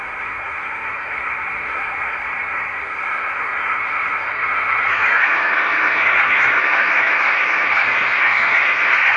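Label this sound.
hiss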